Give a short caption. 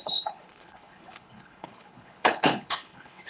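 Metal spatula scraping and clinking against a metal kadhai as a thick ground-almond halwa mixture is stirred while it roasts, in irregular strokes.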